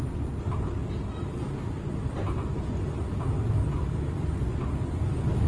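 Linimo 100-series maglev train running, heard from inside the car: a steady low rumble and hum with no wheel-on-rail clatter.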